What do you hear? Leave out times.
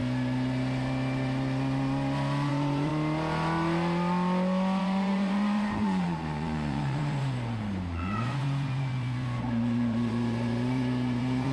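Race car engines on track: several overlapping engine notes rising and falling as cars run past.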